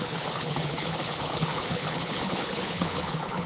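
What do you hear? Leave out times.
Water of a small stream running steadily over stones as eggplants, peppers and tomatoes are tipped in and rinsed.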